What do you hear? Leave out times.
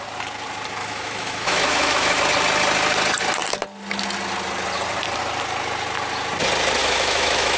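A car engine running slowly while its tyre rolls over plastic toys, with about five short bursts of cracking and crunching plastic as each toy is crushed.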